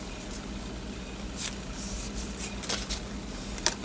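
Paper being handled on a desk: a few short rustles and scrapes of paper and sticker backing, in the middle and near the end.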